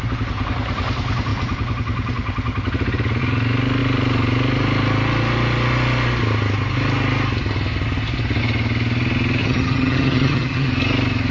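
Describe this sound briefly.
ATV engine running while riding, its pitch shifting up and down with the throttle.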